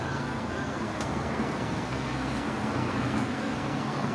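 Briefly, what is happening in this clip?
Steady road traffic noise, a continuous rush of passing cars.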